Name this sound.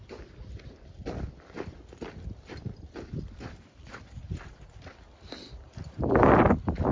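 footsteps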